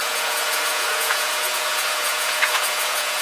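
Steady hiss with almost no low end, and two faint ticks.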